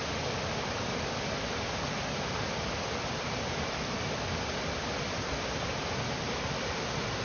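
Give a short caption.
Shallow rocky stream rushing over boulders and down a small cascade: a steady, even rush of running water.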